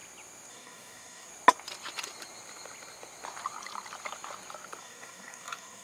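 Wine poured from a glass bottle into a stainless steel cup, gurgling for a few seconds from about halfway through, after a single sharp click about one and a half seconds in. Insects trill steadily behind.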